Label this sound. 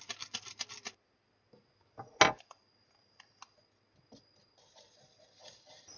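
plastic bag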